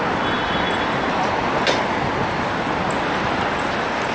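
City street traffic noise: a steady rumble and hiss from passing vehicles, with one sharp click about one and a half seconds in.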